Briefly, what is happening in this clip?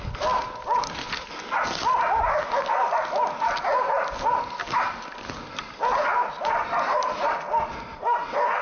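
Hunting laikas barking rapidly and continuously at a bear held at bay.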